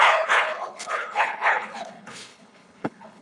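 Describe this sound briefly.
Several husky puppies yipping and howling together: many short, high calls and some longer ones that slide down in pitch.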